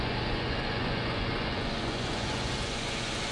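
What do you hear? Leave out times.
A brief chime.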